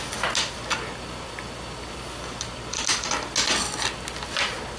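Light clicks and taps of small printed parts and M3 screws being handled and pressed into a slot on a laser-cut 3D-printer frame plate. The clicks come scattered, with a busier cluster about three to four seconds in.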